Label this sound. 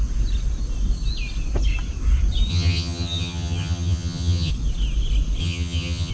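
birds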